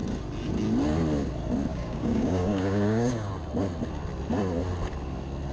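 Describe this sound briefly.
Dirt bike engine ridden hard along a twisting trail.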